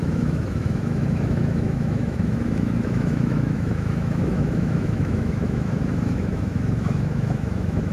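Motorcycle engine running steadily at low speed with road rumble from the rough surface, as heard from a camera mounted on the bike.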